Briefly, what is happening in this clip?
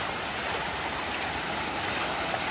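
Small surf breaking and washing up over a sandy shore, a steady wash of water.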